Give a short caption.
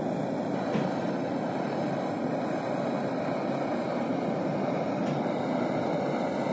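A machine running steadily with a loud, even whirring noise.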